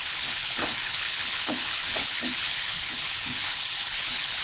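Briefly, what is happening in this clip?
Chopped onions sizzling steadily in hot oil in a nonstick pan.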